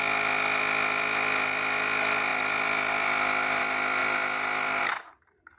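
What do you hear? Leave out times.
Small portable electric pump of a modified moka-pot espresso rig running with a steady whine, forcing water through the coffee basket.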